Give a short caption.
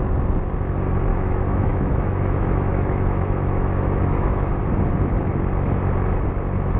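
120 cc motorcycle engine running at a steady speed, with a constant low drone and road and wind noise, no revving up or down.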